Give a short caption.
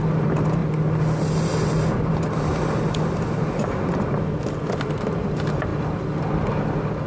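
Land Rover engines running steadily at low revs, a low hum.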